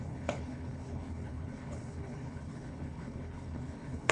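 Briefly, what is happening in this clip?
Chef's knife cutting a peeled green squash on a plastic cutting board: about ten sharp knocks of the blade against the board, irregularly spaced.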